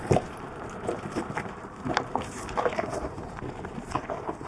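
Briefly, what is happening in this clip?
Tyres of an electric Mercedes-Benz EQS SUV rolling slowly over gravel and loose rocks.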